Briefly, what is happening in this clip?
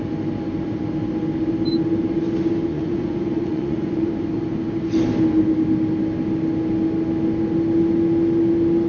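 Boeing 787 jet engines spooling up during engine start, heard from the cockpit: a steady whine that rises slowly in pitch over the cabin air hum.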